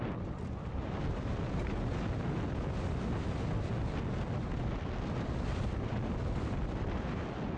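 Wind buffeting a helmet-mounted action camera's microphone over the steady rumble of a downhill mountain bike's tyres on a dirt track at speed, with small knocks and rattles from the bike throughout.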